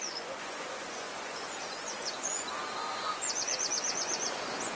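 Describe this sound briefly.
Wild birds calling and singing: many short high chirps and a few quick trills scattered throughout, over a steady hiss of outdoor background noise.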